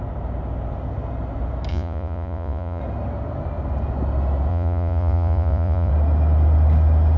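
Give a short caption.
Railway train drawing near.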